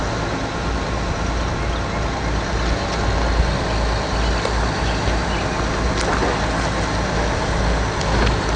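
Distant approaching diesel locomotive running: a steady low rumble, with a few faint clicks.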